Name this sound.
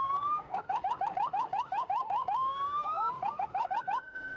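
ambulance siren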